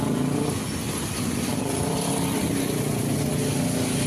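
Road traffic: motorcycle and car engines running as vehicles pass along the street.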